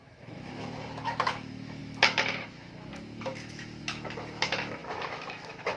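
Hard plastic toy trucks and glass marbles knocking and clicking on wooden floorboards, a few scattered sharp clicks over a faint low steady hum.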